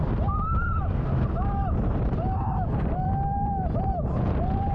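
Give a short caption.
Riders on the Iron Gwazi roller coaster screaming in a string of long, high screams.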